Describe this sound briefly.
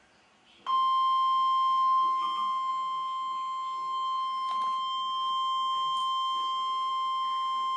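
Weather radio warning alarm tone.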